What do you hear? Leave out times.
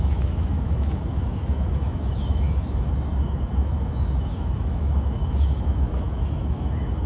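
Steady high-pitched drone of forest insects, held on several fixed pitches over a constant low rumble, with a few faint short chirps.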